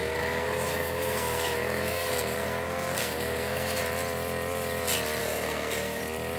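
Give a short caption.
Backpack brush cutter's engine running fast while its blade cuts through tall grass and weeds. The engine pitch dips and recovers as the cutter bites into the growth, with short rasps from the cutting.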